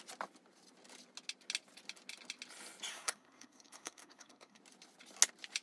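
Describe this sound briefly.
Plastic and metal parts of a motorcycle airbox being handled: many small irregular clicks, knocks and rattles.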